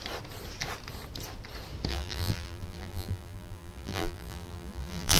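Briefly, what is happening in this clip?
Cat playing on a carpet: faint scattered scratches and rustles of paws and fur.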